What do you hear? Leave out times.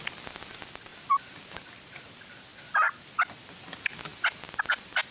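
Red-legged partridge calling.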